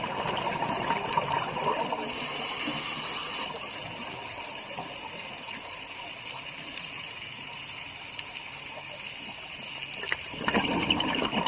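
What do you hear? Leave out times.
Scuba breathing heard underwater.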